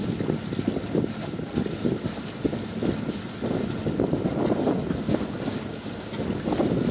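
Wind buffeting the microphone on a sailboat's deck: a loud, irregular, gusting rumble.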